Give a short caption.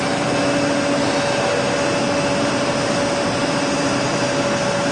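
Large Pama boring and milling machine running with a steady mechanical whine and hum.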